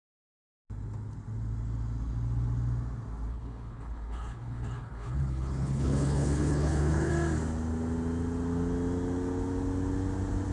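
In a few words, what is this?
truck engine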